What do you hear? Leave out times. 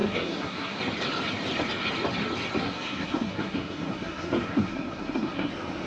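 Narrow-gauge railway carriage running along the line: a steady rumble and rattle from the wheels and coachwork, with irregular clicks and knocks.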